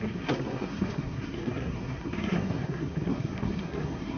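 Wind buffeting the microphone over a steady low rumble, with a few faint clicks.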